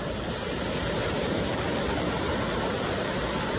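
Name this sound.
waterfall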